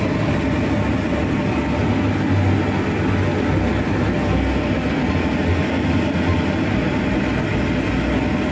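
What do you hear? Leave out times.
Handheld gas blowtorch burning with a loud, steady hiss and a low rumble as its flame is held on pressed smokeless charcoal briquettes to light them.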